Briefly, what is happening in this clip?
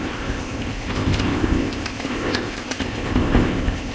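Specialized Status mountain bike riding down a dirt singletrack. There is a steady rolling noise from the tyres on dirt and gravel, with the bike's chain and parts rattling over bumps, and wind buffeting the camera microphone.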